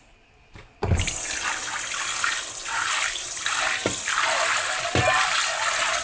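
Kitchen tap running water over a pan in the sink as it is washed out. The water starts suddenly about a second in with a knock, and there are two more light knocks partway through.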